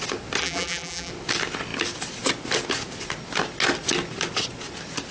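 A deck of tarot cards shuffled in the hands: an irregular run of short snaps and flicks of card stock, a few a second.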